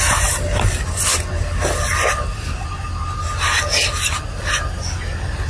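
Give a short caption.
Young macaque gnawing and chewing a piece of corn: rasping, crunching scrapes.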